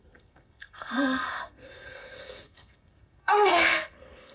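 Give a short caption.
A woman's wordless sounds of distress from the burn of an extremely hot chili chip.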